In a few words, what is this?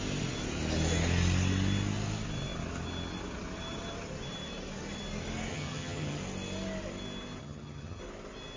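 truck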